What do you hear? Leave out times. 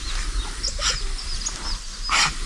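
Chickens clucking.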